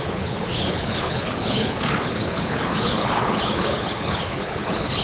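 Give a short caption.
Small birds chirping in short, irregular bursts over a steady background hiss.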